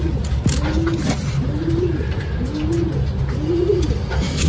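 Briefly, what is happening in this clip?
Racing pigeon cooing.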